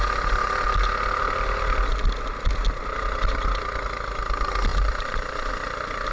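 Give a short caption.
Go-kart engine running flat out around a track, heard from on board, its note rising and falling with the throttle through the corners over a heavy rumble of wind and vibration on the mic.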